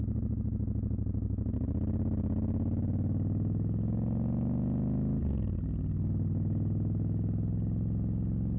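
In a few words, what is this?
motorcycle engine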